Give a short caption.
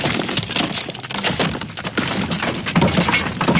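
Mine tunnel caving in.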